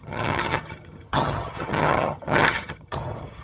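Plastic toy trucks, a wheel loader and a cement mixer, pushed across a hard tabletop: their plastic wheels roll and scrape with light clacks, in several short bursts.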